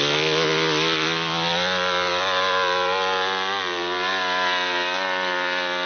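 Dirt bike engine held at high revs while climbing a steep hill, the pitch steady with small dips and recoveries.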